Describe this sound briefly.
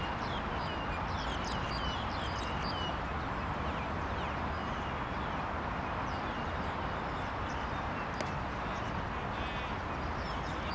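Small birds chirping in quick clusters over a steady outdoor background hiss.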